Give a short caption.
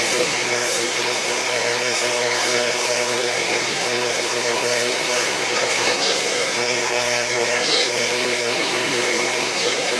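Steady machine-like hum and hiss with several constant tones, like a running fan or air conditioner.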